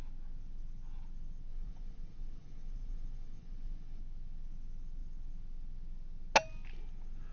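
A single sharp shot from a .22 AGT Uragan PCP air rifle about six seconds in, with a brief ring after it, over a steady low rumble.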